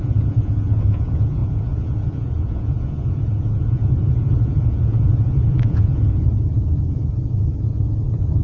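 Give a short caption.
Kia Forte driving on a dirt road, heard inside the cabin: a steady low rumble of tyres and road noise.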